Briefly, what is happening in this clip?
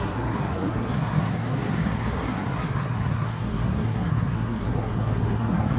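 A steady low mechanical hum with a dull rumble, unchanging throughout, with no distinct calls or knocks standing out.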